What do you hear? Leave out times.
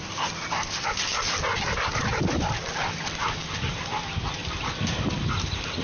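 Two dogs playing chase on a lawn, with short dog vocalizations among scuffling and running on the grass.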